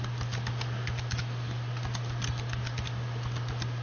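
Typing a word on a computer keyboard: a quick, uneven run of key clicks, over a steady low hum.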